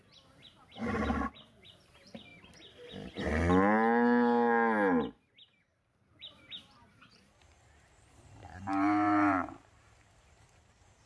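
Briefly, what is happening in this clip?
Cows mooing.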